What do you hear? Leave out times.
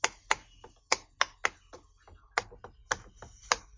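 Silicone pop it fidget toy having its bubbles pressed in with a finger one after another.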